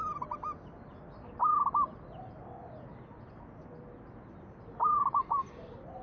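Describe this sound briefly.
Zebra dove (perkutut) cooing.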